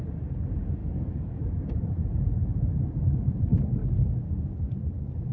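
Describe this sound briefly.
Car engine and road noise heard from inside the cabin while driving through residential streets.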